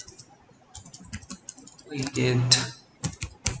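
Typing on a computer keyboard: keys clicking in short, irregular runs as a sentence is typed.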